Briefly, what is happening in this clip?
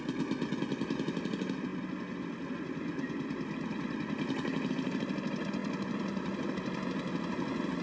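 Several vintage tractor engines running as a procession of tractors drives out onto the road towards the listener, growing a little louder as they come closer.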